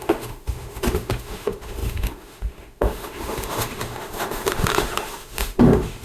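Cardboard helmet box being opened by hand: flaps pulled apart with scraping, rustling and small knocks, then one loud thump about five and a half seconds in.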